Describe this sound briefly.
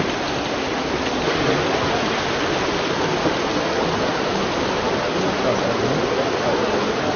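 Stream water flowing over rocks: a steady rush that changes abruptly a few times as the sound cuts between takes.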